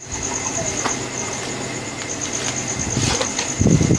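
A cricket chirps steadily, a high, evenly pulsing trill. Near the end come a few low knocks and rustles as a loudspeaker is handled near the set.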